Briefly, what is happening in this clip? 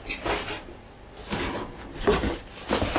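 Rustling and scraping of a fabric protective cover and a cardboard box being handled, in irregular bursts.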